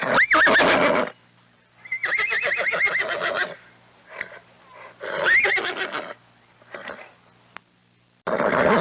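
Horse neighing: four loud whinnies in turn, the second a long, quavering one.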